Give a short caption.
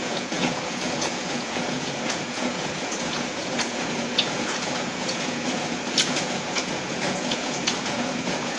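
Close-up eating sounds of noodles being eaten by hand: scattered soft mouth clicks and smacks of chewing, over a steady background hum.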